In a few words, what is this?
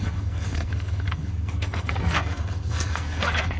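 paper page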